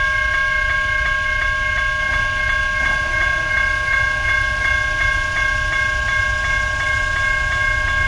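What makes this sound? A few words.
crossing bell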